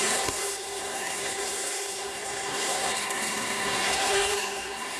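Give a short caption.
BlitzWolf BW-AR182 cordless handheld vacuum cleaner, crevice tool fitted, running at a steady pitch: a motor whine over airflow hiss. Scattered ticks and rattles come through as loose particles are sucked up off the carpet.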